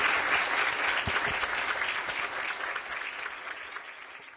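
Audience applauding, the clapping fading away steadily and cutting off near the end.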